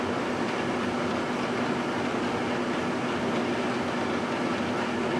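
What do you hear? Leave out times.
Microwave oven running: a steady low hum over an even rush of noise.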